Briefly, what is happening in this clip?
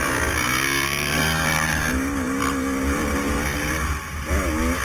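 Motocross dirt bike engine revving hard and dropping back again and again as the rider opens and closes the throttle and shifts through the gears, recorded on the bike with constant wind rush.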